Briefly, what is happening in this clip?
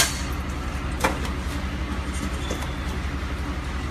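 Tow truck's engine idling steadily, with a few sharp knocks.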